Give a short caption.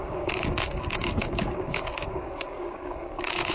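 A bicycle rolling with a steady hum from its tyres, while the bike and its handlebar-mounted camera rattle and click over bumps in the path and the wooden bridge planks.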